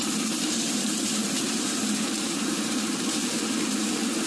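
Thick top sirloin steak sizzling steadily in a hot stainless-steel pan during a high-heat sear.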